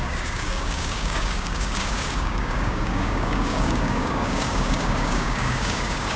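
Steady rumbling wind noise on the microphone over outdoor street noise.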